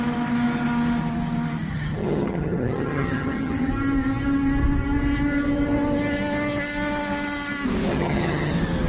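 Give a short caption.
Several two-stroke snowmobiles racing at full throttle, their engines holding a steady high pitch.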